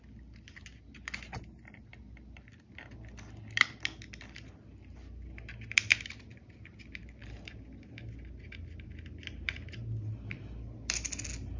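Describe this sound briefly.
Irregular clicks, taps and rattles of an E88 drone's plastic body and arms being handled and worked apart by hand, over a low steady hum.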